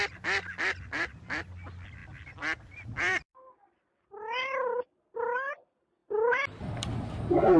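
A bar-headed goose giving a quick run of short honks, then a kitten meowing three times, then a lion's loud call falling in pitch about seven and a half seconds in.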